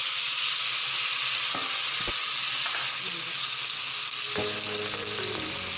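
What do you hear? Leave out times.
Chopped chicken pieces and ginger slices sizzling in hot oil in a wok.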